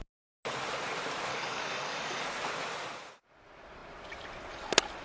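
Water running in a steady rush that fades out about three and a half seconds in, followed by a quieter rush of water with a single sharp click about five seconds in.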